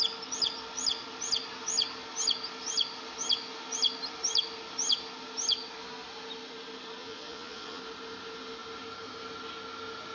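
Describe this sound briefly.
Newly hatched chick peeping in an egg incubator.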